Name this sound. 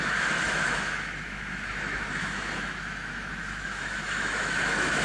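ocean waves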